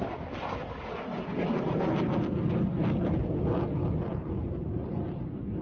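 Blue Angels F/A-18 Hornet jet flying overhead: a loud, continuous jet-engine roar with a crackling stretch through the middle. It eases off and then swells again near the end.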